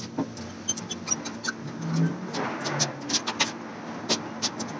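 Light, irregular metallic clicks and ticks as a HeliCoil thread insert is wound by hand into a stripped bolt hole in the engine block, repairing the damaged threads.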